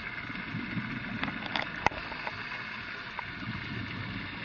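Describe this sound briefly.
Underwater sound on a scuba dive, heard through the camera's housing: a steady machine hum with several tones.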